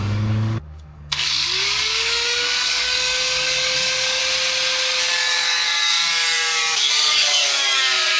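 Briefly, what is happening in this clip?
An angle grinder cutting a patch panel out of sheet steel: its motor whine sags lower as the wheel bites into the metal.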